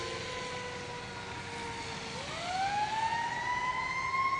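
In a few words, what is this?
siren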